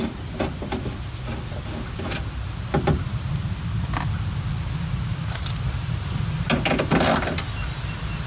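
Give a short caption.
Scattered clicks, clinks and rattles of hands working inside a stripped car door, pulling wiring-harness clips off the door's sheet-metal frame, with a steady low hum underneath.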